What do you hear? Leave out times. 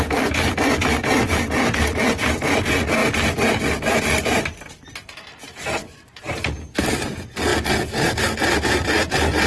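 Hand saw cutting through a plywood board with rapid back-and-forth strokes, in four runs broken by short pauses.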